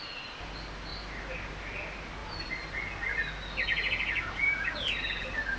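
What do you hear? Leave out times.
Recorded birdsong from a background nature-sounds track: many birds chirping in short, high calls throughout.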